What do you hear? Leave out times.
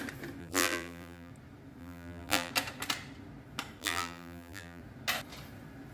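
Metal utensils and the lid of an aluminium pressure cooker clinking and knocking against the pot, in scattered sharp clinks over a steady low hum.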